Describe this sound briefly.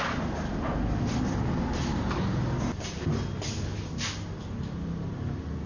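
Clamshell sublimation heat press being worked by hand: a series of clunks, knocks and rustles as printed fabric and transfer paper are handled and the press lid is brought down and opened.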